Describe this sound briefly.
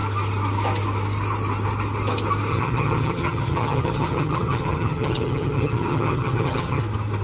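Small crawler bulldozer's diesel engine running steadily under load while it pushes dirt.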